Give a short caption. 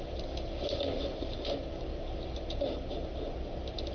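Computer keyboard and mouse in use: a dozen or so scattered keystrokes and clicks, some in quick clusters with pauses between, over a faint steady hum.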